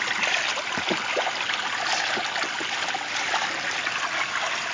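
Water running and trickling steadily, with a few small splashes, as a toddler and his toys are rinsed off in a small pool.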